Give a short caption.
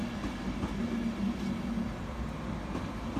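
LNER InterCity 225 train (Class 91 electric locomotive 91130 with Mark 4 coaches and driving van trailer 82223) rolling slowly into the platform, with running and wheel noise over a steady hum.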